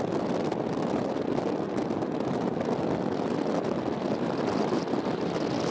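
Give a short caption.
Steady wind and road noise from a moving car, the wind buffeting the microphone.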